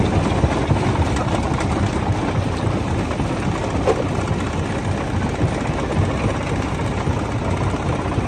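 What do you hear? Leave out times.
Jaw crusher breaking rocks: a steady heavy mechanical rumble under a dense clatter of stone knocking and cracking.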